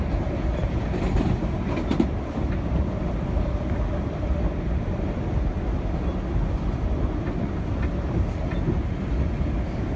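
Steady low rumble of a moving PATH train heard from inside the car, its wheels running on the rails, with a few faint clicks about one and a half seconds in.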